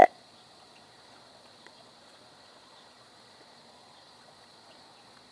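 A single short, buzzy deer grunt call blown once, about half a second long, near the start, followed by only faint background.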